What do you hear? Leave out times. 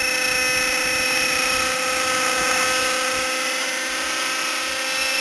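T-Rex 600 Nitro Pro radio-controlled model helicopter in flight, its OS 50 Hyper two-stroke nitro engine with a Hatori performance muffler running steadily.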